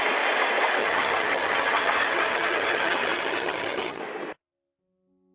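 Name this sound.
steam locomotive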